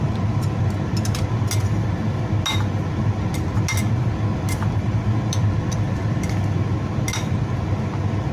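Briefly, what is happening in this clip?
A spoon and chopsticks clinking and tapping against ceramic bowls while meat sauce is spooned onto noodles and stirred in: a dozen or so sharp, irregular clinks over a steady low hum.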